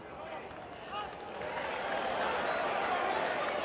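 Small football crowd shouting, the noise swelling about one and a half seconds in and staying up as the attack goes forward.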